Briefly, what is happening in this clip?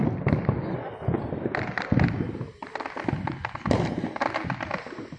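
Fireworks going off: many sharp pops and bangs in quick succession.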